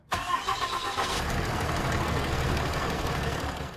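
A vehicle engine starting, then settling into a steady idling rumble that fades out near the end.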